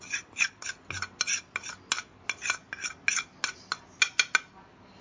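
A small spoon clinking and scraping against dishes in a quick run of sharp taps, about four a second, as seasoning powder is scooped and tipped into a glass bowl. The taps stop a little before the end.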